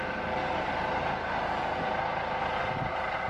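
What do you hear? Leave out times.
A motor running steadily: a constant mechanical drone with a few steady whining tones over it.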